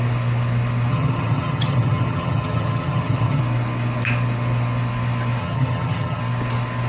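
Steady low electrical hum, with one short sharp click about four seconds in.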